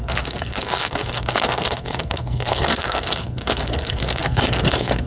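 A clear plastic packet crinkling in irregular rustles as paper ephemera pieces are handled and pulled out of it.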